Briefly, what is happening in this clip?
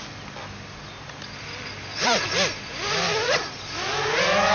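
Kinetic Aerial Vector FPV racing quadcopter's brushless motors and propellers whining as it takes off and flies.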